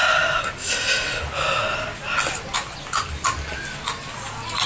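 A man gasping and breathing hard through his mouth from the burn of raw red chilies, with a loud strained gasp right at the start, then heavy breaths. A few sharp clicks come about three seconds in and again near the end.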